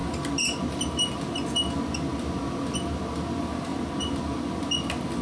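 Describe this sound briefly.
Steady hum of a 100-watt soldering gun held on a solder joint, with short high squeaks and faint ticks as the tip works the joint.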